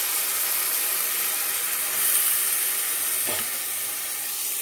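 Chopped onion, tomato, bamboo shoots and boiled chickpeas sizzling steadily as they fry in a pan, with a brief clink about three and a half seconds in.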